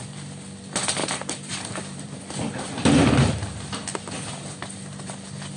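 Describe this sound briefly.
Scattered light clicks and handling noises.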